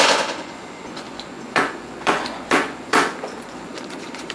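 A short rustle, then four sharp knocks about half a second apart, with fainter ticks between them.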